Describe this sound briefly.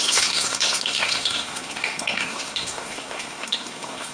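Tomato slices sizzling in hot oil in a nonstick frying pan.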